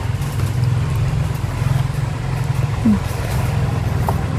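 A steady low engine-like rumble, as of a vehicle idling. About three seconds in comes one short falling voice-like sound.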